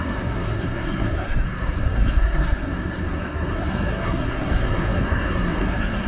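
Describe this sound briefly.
Dirt bike engine running at speed along a rough dirt track, its note changing several times with throttle and gear changes, over a heavy low rumble.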